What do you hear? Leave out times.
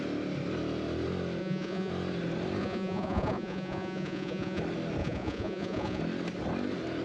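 Royal Enfield Himalayan 450's single-cylinder engine running under a rider's changing throttle on a dirt trail. Its note rises and falls as the throttle opens and closes, over a steady rushing noise.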